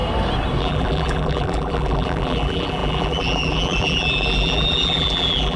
Sand Island ... Midway Atoll ... soundscape ...laysan albatross ... white tern ... black noddy ... bonin petrel ... Sony ECM 959 one point stereo mic to Sony Minidisk ... background noise...
United States, 25 December 1997